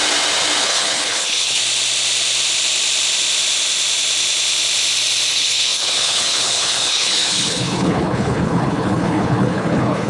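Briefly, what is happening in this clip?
Belt grinder running, with a high-carbon steel knife blade being ground against the belt.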